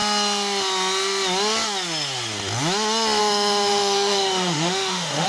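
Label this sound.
chainsaw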